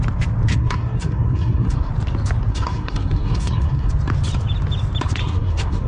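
Tennis rally: sharp pops of rackets striking the ball and the ball bouncing on a hard court, several times over, above a steady low rumble.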